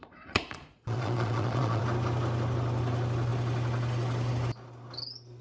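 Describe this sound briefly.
A drill press running, its twist bit boring into a segmented wood pen blank.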